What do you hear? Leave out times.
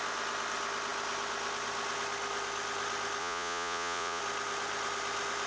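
Volvo Penta KAD42A six-cylinder marine diesel running steadily at idle, heard close up in the open engine compartment.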